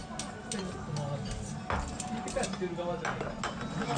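Cutlery and dishes clinking in a quick run of sharp clicks and taps, loudest about two seconds in.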